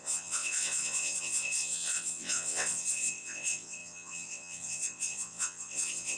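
A stirrer clinking against the inside of a small glass beaker as a salt solution is stirred: rapid, irregular clinks, several a second.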